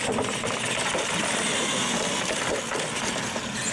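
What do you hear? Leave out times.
Two radio-controlled monster trucks launching and racing across asphalt: a steady whir of motors and drivetrains with the rattle of the tyres.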